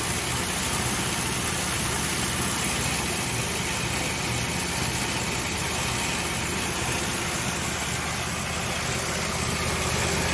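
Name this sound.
lawn tractor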